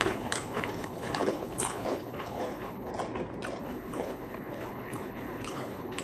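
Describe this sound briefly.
Potato chips being crunched and chewed by two people, in scattered crisp crackles.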